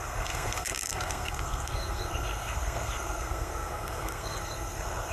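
A short crunchy scrape and clicks about a second in as a knife works pearls out of the flesh and shell of a freshwater mussel, over a steady high insect tone.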